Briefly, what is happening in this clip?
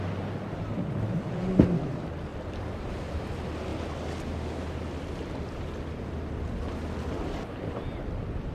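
Powerboat engines running as boats cross rough inlet surf, with waves breaking and wind noise on the microphone.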